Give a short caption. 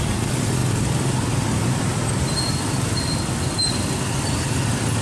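Steady rumble of wind and road noise while riding an e-bike.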